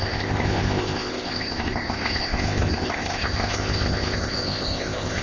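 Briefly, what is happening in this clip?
A vehicle engine idling steadily, heard across several short cut-together clips, with a sharp click or two at the cuts.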